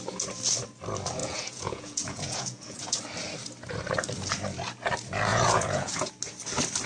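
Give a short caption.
Two dogs, a large mastiff and a small black-and-white puppy, playing tug-of-war over a rope toy: dog play noises come in irregular bursts, with claws ticking and scrabbling on a tile floor.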